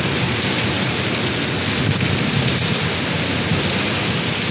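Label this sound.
rain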